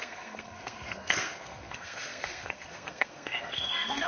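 Indistinct voices of people walking past, with scattered small clicks and one short sharp noise about a second in, and a high-pitched voice or call starting near the end.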